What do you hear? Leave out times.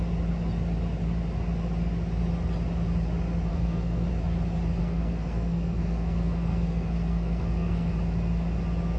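Steady mechanical hum: one constant low tone over an even hiss that does not change.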